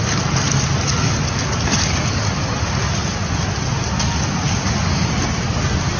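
Steady outdoor background noise: a low rumble under a hiss, with scattered faint crackles.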